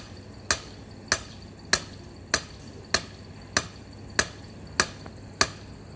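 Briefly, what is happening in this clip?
Club hammer striking the top of a metal earthing rod again and again, driving the ground electrode into the soil.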